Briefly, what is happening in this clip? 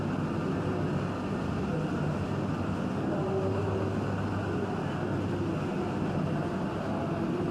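CNC machining centre milling aluminium with a 16 mm four-flute carbide end mill at high spindle speed: a loud, steady cutting and machine noise with coolant spray inside the enclosure.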